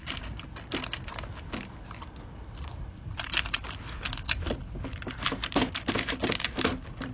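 Dog eating from a maze slow-feeder dish: irregular clicking and crunching as he licks and chews food out of the maze, the clicks coming thicker and faster from about the middle on.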